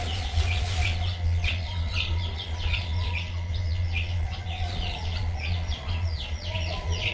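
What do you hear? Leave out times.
Birds chirping without pause: many short, high, falling peeps in quick succession, over a steady low hum.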